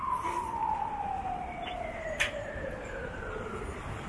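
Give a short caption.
Emergency vehicle siren wailing: one rise in pitch.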